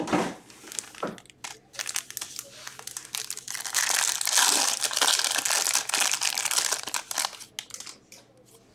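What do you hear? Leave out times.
2021-22 Upper Deck Ice hockey card packs torn open by hand: the wrappers crinkle and tear in three long stretches, with small clicks between them.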